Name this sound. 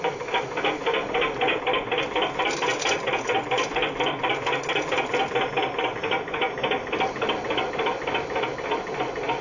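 model excavator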